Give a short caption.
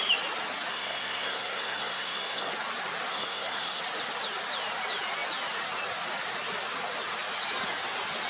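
Steady, high-pitched insect trill of rapid, even pulses, typical of a cricket or bush-cricket.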